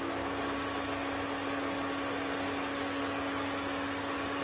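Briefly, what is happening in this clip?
Portable induction cooktop running under a pan: a steady electrical hum with its cooling fan.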